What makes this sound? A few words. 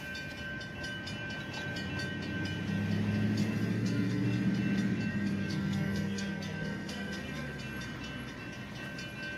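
crossing bell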